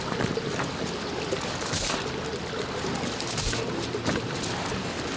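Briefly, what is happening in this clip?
Roll of chain-link wire mesh being handled and unrolled, its wire links rattling and clinking against each other.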